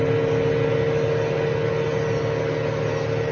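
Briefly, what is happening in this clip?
Stainless-steel dry rice grinder (pulverizer) running steadily while grinding raw rice into superfine flour. It makes one steady high whine over a motor hum.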